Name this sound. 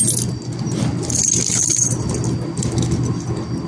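dog collar tags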